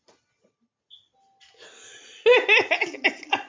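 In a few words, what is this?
laughter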